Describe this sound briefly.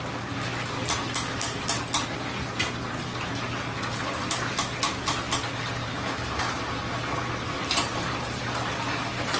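Chicken karaage deep-frying in a commercial fryer: the oil sizzles steadily, with clusters of sharp clicks from metal tongs against the fryer and the steel tray as pieces are lifted out. A steady low hum runs underneath.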